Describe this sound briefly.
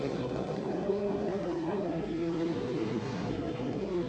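2017 Ducati Monster 1200S's L-twin engine at track speed, its pitch climbing as it accelerates and falling away as it slows for corners, several times over, with steady wind rush on the microphone.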